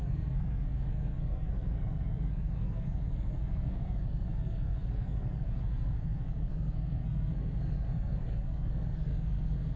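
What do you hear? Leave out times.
Steady, loud low rumble of a large ferry's engines heard from the open deck at sea.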